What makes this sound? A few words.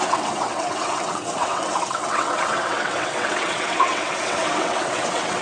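water tap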